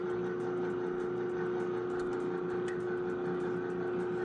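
Electric stand mixer with a wire bowl guard running steadily, its paddle beating a thick glue slime base in a metal bowl: a loud, even motor hum with one strong steady tone and occasional light ticks.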